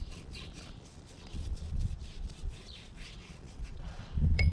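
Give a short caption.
Flat paintbrush scrubbing a sage-green color wash onto rough, weathered cedar in many quick back-and-forth strokes, a scratchy rubbing.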